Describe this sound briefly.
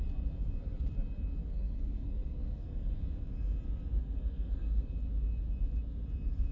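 Steady low rumble inside a jet airliner's cabin as it rolls along the runway: engine noise and wheel rumble heard from a seat beside the engine.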